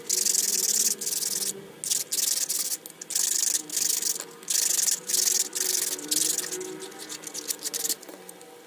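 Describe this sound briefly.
A small cordless rotary tool with a cut-off disc whines as it cuts a ribbed plastic tube.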